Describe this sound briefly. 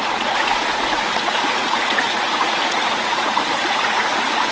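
Small stream running steadily, a constant even rush of water.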